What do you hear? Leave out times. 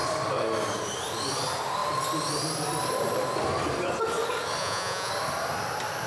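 Several electric RC model cars racing on a hall track, their motors and drivetrains whining in pitches that keep rising and falling as they accelerate and brake.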